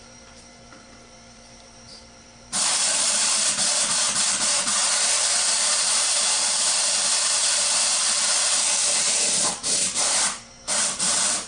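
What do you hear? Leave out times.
Airbrush fitted with a homemade screen nozzle cap, hissing with compressed air as it spatters paint.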